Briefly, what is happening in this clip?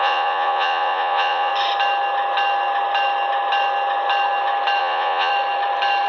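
Sound system of a Broadway Limited HO-scale Pennsylvania Railroad GG1 model electric locomotive moving off. Its horn gives two short blasts, the signal for proceeding.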